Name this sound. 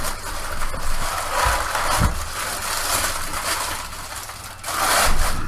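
paper wrapping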